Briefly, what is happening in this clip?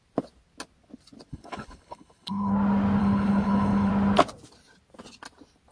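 Sheet of paper handled on a table with light rustles and clicks.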